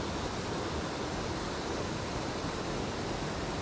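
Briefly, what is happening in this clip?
Rushing mountain stream: a steady wash of water running over rocks and spilling down small cascades.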